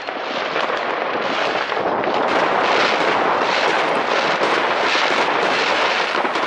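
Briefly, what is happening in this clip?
Fireworks going off in a dense, continuous barrage of bangs and crackles.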